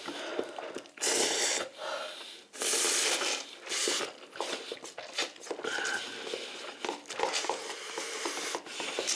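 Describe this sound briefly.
Noodles being slurped hard and often, in hissing gulps, with chewing between them. Chopsticks click against paper cups and empty cups rustle and knock as they are handled and stacked.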